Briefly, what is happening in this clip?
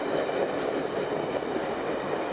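Stainless-steel passenger train rolling past on the adjacent track: a steady rumble of wheels on rail with scattered clicks over the rail joints.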